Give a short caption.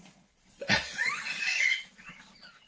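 A man laughing.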